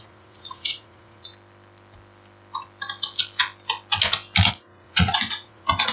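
Typing on a computer keyboard. The keystrokes are sparse at first, then come in a quicker run over the last two or three seconds as a formula is keyed in.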